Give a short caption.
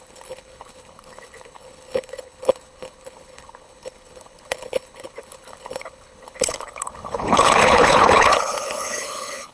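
Underwater breathing of a scuba diver.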